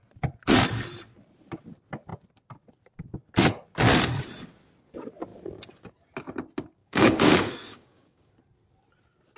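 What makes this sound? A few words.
power tool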